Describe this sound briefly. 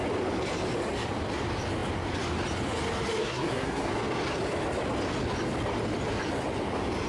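Double-stack intermodal freight cars rolling past: a loud, steady noise of steel wheels running on the rails.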